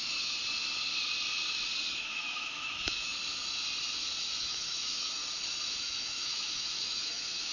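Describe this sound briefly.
Small Lego Technic electric motor driving a worm gear, whirring with a steady high hiss as the walker's crank and legs turn.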